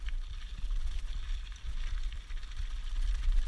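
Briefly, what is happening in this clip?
A mountain bike rolling down a gravel track, with tyres crunching and occasional rattles and clicks from the bike. Steady wind rumble on the action camera's microphone runs underneath.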